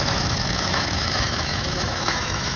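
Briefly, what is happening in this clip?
Electric arc welding on a steel tractor bumper: a steady hiss from the welding arc, with a few faint crackles and a low steady drone underneath.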